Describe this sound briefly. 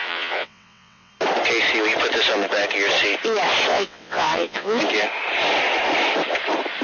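Unclear voices over a radio communication loop. Short transmissions with hiss cut in and out abruptly, about a dozen of them, with quiet hum between.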